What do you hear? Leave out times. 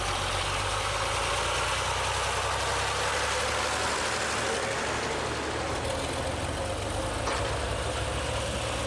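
Farm tractors towing wagons drive slowly past close by, their engines running steadily at low speed.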